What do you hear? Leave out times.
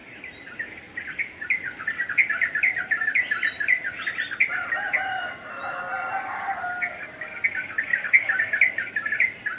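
Peach-faced lovebirds chattering.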